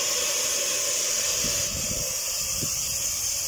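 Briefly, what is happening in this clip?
Steam hissing from the 15-inch-gauge Pacific steam locomotive Green Goddess as it draws into the station and stands alongside.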